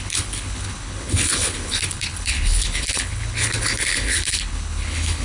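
Intermittent light rustling and scraping of paper, card and lace as a handmade scrapbook envelope is handled and closed, with a few small clicks.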